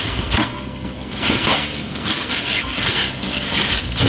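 Kitchen handling noises: two sharp clicks or knocks in the first two seconds, the second the loudest, then lighter knocks and rustling as things are moved about on the worktop.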